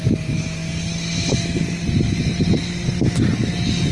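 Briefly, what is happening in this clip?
An engine drones steadily at one pitch.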